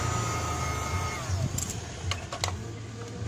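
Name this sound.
heat gun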